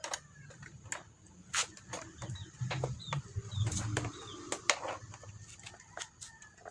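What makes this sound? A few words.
rooster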